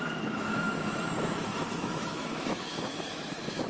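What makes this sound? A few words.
wheel loader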